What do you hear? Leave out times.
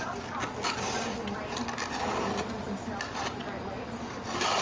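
Snow shovel blade scraping over snow in a series of short, irregular drags as a dog tugs it along by the handle.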